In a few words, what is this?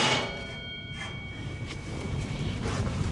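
impact wrench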